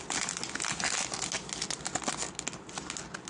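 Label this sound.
foil wrapper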